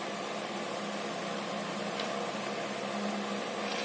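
Steady low mechanical hum, like a running fan or appliance, with a faint click about two seconds in and a few small clicks near the end as light domino tiles are set upright on a table.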